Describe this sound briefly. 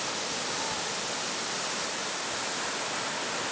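Ocean surf washing onto a sandy beach, a steady, even rush of water.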